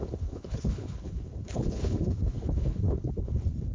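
Irregular crunching and rustling of snow and dry grass being handled as a trap set is put back together, with low wind rumble on the microphone.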